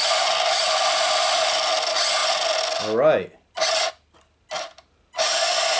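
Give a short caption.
Electric motor and gear drive of a toy-grade RC car, converted to a hobby-grade ESC, spinning the wheels on the bench.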